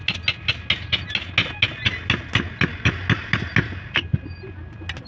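Quick metal hammer taps, about four a second, each with a short ring, driving a red-hot steel tang down into a wooden handle. The taps stop about four seconds in.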